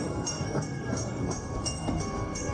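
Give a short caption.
Puffing Billy narrow-gauge steam train running, its wheels clattering on the rails, while a level-crossing warning bell rings rapidly and fades away as the carriage passes the crossing.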